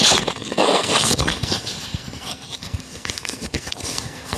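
Rustling and crackling handling noise close to the microphone, loudest in the first second and a half, followed by scattered sharp clicks and softer rustles.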